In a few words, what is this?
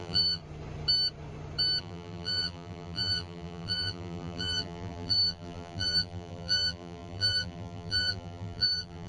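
truck engine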